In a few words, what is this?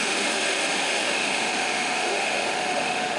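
sawmill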